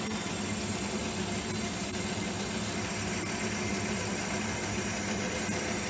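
Holbrook lathe running steadily, turning a steel shaft under slow power feed: an even mechanical hum from the spindle and feed gearing, with no change in speed.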